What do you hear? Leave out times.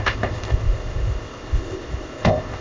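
Four sharp knocks or clicks.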